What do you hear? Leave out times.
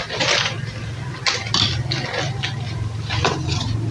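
Handling noise: rustling cardboard and scattered small knocks and clicks as small electric motors with wire leads are lifted out of a cardboard box.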